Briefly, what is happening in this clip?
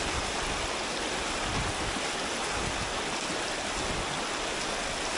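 River rapids: white water rushing over rocks in a steady, even hiss.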